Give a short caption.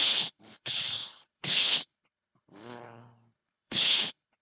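Lightsaber swings and clashes imitated by a person's mouth.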